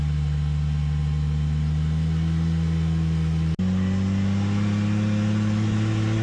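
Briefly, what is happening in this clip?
Toyota 2JZ inline-six engine heard from inside the car's cabin, driving through a TH400 automatic transmission. The engine note climbs slowly in pitch as the car accelerates.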